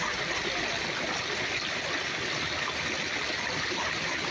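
Steady rushing wash like running water, even and unbroken.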